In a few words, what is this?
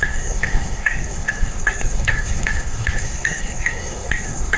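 dripping water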